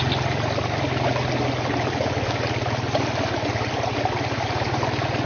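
Steady rush of running water in a small ditch, with a low steady hum underneath.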